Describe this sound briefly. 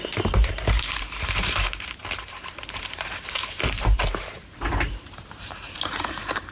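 Paper crinkling and rustling as a sheet of foam adhesive dots (Dimensionals) is handled, with irregular small clicks and taps.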